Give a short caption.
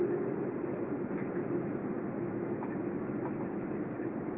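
Cabin noise inside an Airbus A330 airliner taxiing after landing: a steady rumble of engines and airflow.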